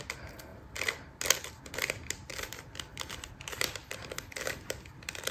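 Plastic 3x3 Rubik's cube turned quickly by hand: a run of faint, irregular clicks and scrapes as its layers turn through the algorithm that inserts a second-layer edge piece to the right.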